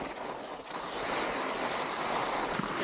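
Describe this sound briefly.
Touring skis sliding and scraping over snow on a descent.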